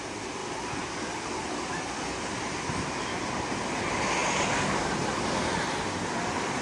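Steady wash of surf breaking on the beach, mixed with wind, swelling a little about three and a half seconds in.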